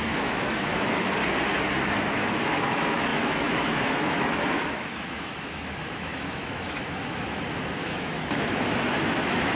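Outdoor city street ambience: a steady wash of road traffic noise. It drops in level about halfway through and steps back up a few seconds later.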